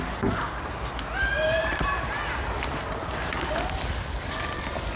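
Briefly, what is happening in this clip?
Twigs and a dry branch cracking and snapping as two dogs tug and chew at it among fallen sticks: scattered single sharp snaps.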